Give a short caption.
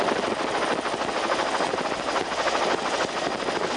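Helicopter engine and rotor noise, a steady dense rush with no pauses, picked up by the camera's microphone during the flight.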